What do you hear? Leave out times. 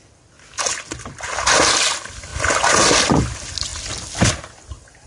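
Wet fishing net being hauled out of the sea and shaken over a small boat.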